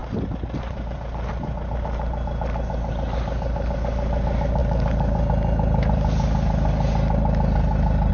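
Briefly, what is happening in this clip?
Nissan Figaro's 1.0-litre turbocharged four-cylinder engine idling steadily. A few sharp clunks break in.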